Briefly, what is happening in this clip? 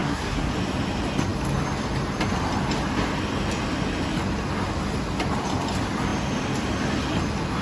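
Cotton swab packaging machine running.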